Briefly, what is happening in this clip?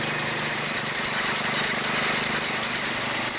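Mobile Drill Minuteman portable auger drill rig's engine running steadily and loud.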